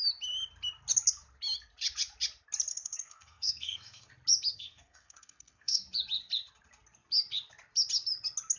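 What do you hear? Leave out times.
Male purple-throated sunbird (kolibri ninja, Leptocoma sperata) singing a fast, continuous string of high, harsh chips, rattles and short whistled notes. These are the rapid rough phrases that bird keepers call "tembakan kasar".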